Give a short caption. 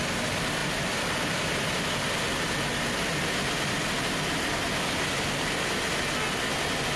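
Rollover automatic car-wash machine running over a car: a loud, steady rushing noise.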